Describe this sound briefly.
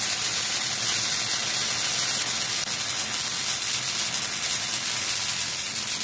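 Electric arc welding on steel plate.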